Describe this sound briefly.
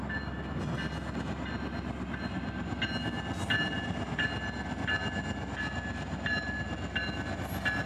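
FrontRunner diesel-hauled commuter train passing at low speed: a steady locomotive engine drone under the rumble of wheels on rail. Wheels clicking over rail joints.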